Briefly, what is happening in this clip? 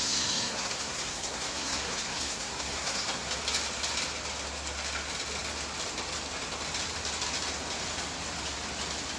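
Rain shower falling steadily, a dense hiss of rain with the patter of drops striking nearby surfaces.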